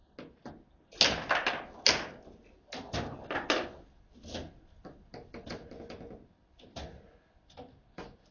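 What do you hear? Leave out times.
Foosball table in play: irregular sharp clacks as the plastic figures strike the ball and the ball hits the table, some louder shots among lighter taps.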